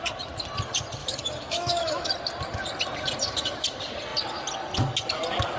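Basketball dribbled on a hardwood court, a few irregular bounces, with short sneaker squeaks over low arena crowd noise.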